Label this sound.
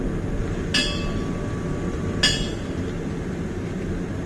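metal clink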